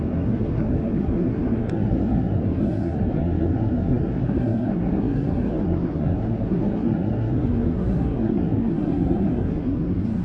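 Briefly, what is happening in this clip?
Inside a 1969-built Keihan electric commuter car under way: a steady running noise of wheels on rails with a low motor hum.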